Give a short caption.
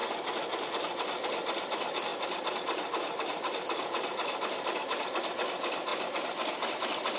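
Toyota Super Jeans J34 domestic sewing machine running at a steady speed, its needle stitching with a rapid, even rhythm through several layers of leather-like strips.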